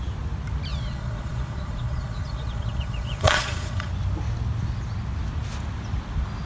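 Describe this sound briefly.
A baseball bat striking a ball off a batting tee.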